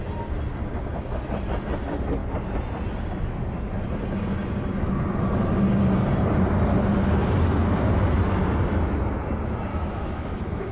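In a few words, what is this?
freight train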